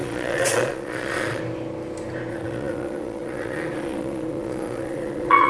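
Steady two-tone hum inside an Otis hydraulic elevator cab, with a short bump about half a second in and a brief beep near the end.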